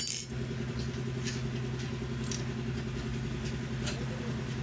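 A sharp metallic rattle just after the start, then a few light clinks, from a 10 mm socket and tools being handled to undo a bolt. Under it runs a steady low mechanical hum.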